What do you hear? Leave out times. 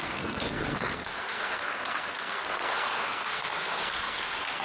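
Ice-hockey skate blades scraping and carving on the ice, with sharp clacks of sticks and puck scattered through.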